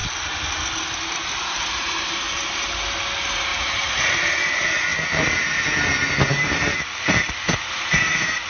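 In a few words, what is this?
angle grinder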